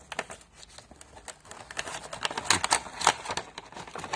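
Stiff clear plastic blister pack and cardboard box being handled as a phone mount is pulled out: irregular crinkling and clicking of the plastic, with two sharper cracks about two thirds of the way through.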